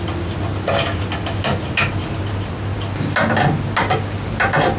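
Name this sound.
clicks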